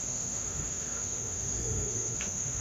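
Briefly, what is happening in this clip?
Insects trilling in one steady, high-pitched note.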